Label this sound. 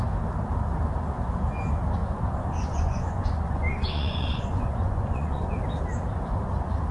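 bird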